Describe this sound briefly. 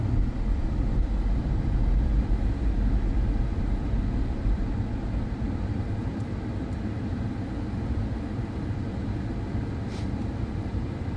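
Car driving slowly on a snow-covered street, heard from inside the cabin.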